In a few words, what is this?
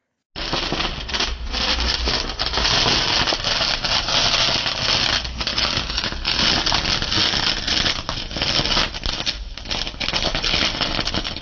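sparkler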